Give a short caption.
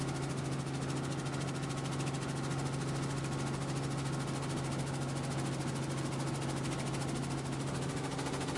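Helicopter heard from inside the cabin in flight: a loud, steady engine and rotor drone with a fast, even rotor beat.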